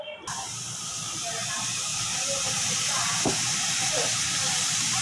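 Ham steak sizzling on a hot barbecue grill grate, a steady hiss that slowly grows louder, with one sharp click about three and a half seconds in.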